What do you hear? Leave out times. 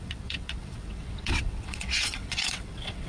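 Irregular small clicks, taps and rattles from hands handling metal steering-wheel hub parts and plastic wiring connectors, with a few busier bursts of clattering.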